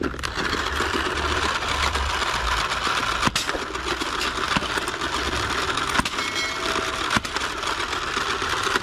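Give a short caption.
Motorized toy ball blaster running steadily as it fires a stream of foam balls, with scattered sharp clicks.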